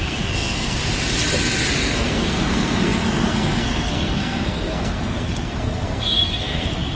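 Road traffic rumbling steadily, with a vehicle passing in the middle and a horn sounding for about a second near the end.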